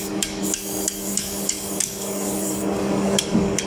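Screwdriver tapping on the steel fittings of a globe valve: a run of sharp metallic clicks, about three a second for two seconds, then two more past three seconds in. A steady low hum runs underneath.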